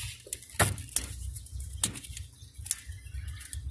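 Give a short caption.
A handful of sharp, scattered clicks with soft rustling between them as gloved hands work plastic wiring-harness connectors loose at a Toyota FJ's steering column, over a steady faint hiss.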